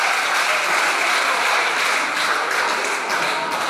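A group of people applauding with a steady, dense patter of clapping at the end of a dance routine.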